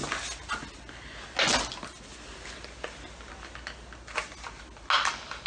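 A small cardboard product box being handled and forced open by hand: a few scattered sharp clicks, a short rustling burst about one and a half seconds in, and a loud sharp snap about four and a half seconds in as the box gives.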